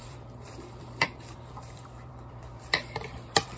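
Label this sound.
cutlery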